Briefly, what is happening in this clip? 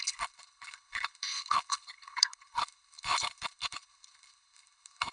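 Underwater water sounds close to an action camera near the surface.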